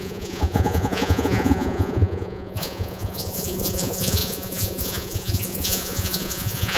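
Thick blended-bean batter squelching and sliding out of a plastic blender jar as fingers scrape it into a wooden mortar: irregular wet squishing with small taps against the jar.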